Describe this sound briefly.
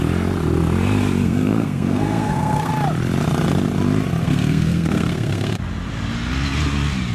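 Dirt bike engines revving up and down repeatedly as the bikes ride a rough dirt trail, with more than one engine heard at times.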